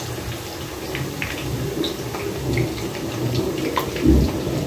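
Mandazi dough deep-frying in hot oil: a soft, steady sizzle with scattered small crackles, and a sharp metallic tap of the slotted spoon against the pan about four seconds in.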